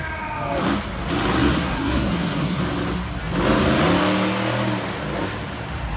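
Monster truck engine revving hard several times, its pitch climbing and dropping with each burst of throttle.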